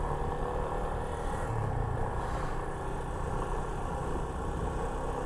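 Yamaha FZ25 motorcycle's single-cylinder engine running steadily at a cruise, mixed with road and wind noise.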